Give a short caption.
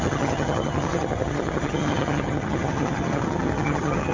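Boeing CH-47 Chinook tandem-rotor helicopter flying low past, its two rotors making a loud, rapid, steady chopping beat.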